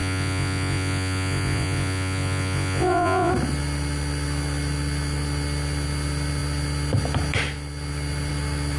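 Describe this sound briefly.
Steady low electrical hum of a running electric fan.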